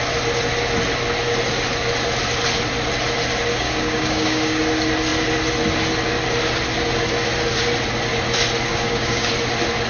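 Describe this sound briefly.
A steady machine hum, like a motor or engine running, holds throughout, with slow faint pitch drifts and a few faint clicks.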